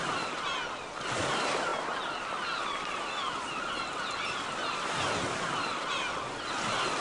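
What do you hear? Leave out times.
Surf washing ashore in repeated swells, with a dense chatter of many birds calling throughout.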